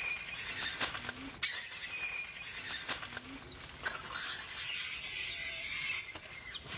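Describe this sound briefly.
Infant long-tailed macaque screaming.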